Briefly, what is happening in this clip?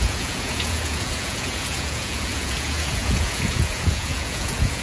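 Steady heavy rain from a tropical storm, a constant hiss.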